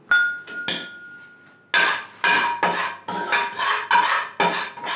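A small steel tin clinks and rings briefly, then a steel spoon scrapes around a dry metal frying pan in repeated stirring strokes, about two a second, as asafoetida powder is dry-roasted.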